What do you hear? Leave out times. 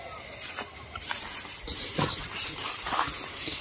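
Tall dry grass rustling and swishing as people push through it on foot.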